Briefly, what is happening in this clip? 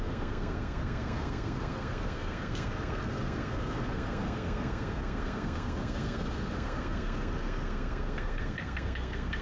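Street and promenade ambience during a walk beside a road: a steady low rumble of traffic and wind on the microphone, with passersby's voices.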